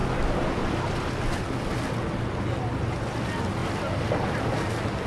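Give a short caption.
Wind buffeting the microphone and harbour water lapping against the jetty, with a faint steady low mechanical hum underneath.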